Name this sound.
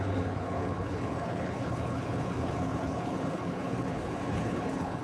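CNC lathe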